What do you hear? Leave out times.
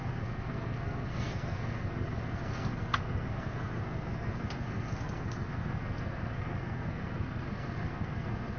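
Air-cooled Deutz F4L912 four-cylinder diesel of an Otokar M-2000 minibus idling steadily, heard from inside the cab.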